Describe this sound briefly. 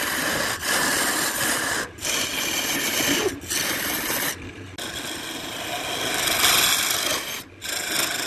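Lathe gouge cutting a spinning bowl blank of colored pencils set in epoxy, a loud, steady scraping hiss of shavings peeling off.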